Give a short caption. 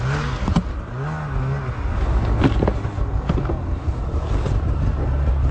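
Polaris snowmobile engine running at low revs.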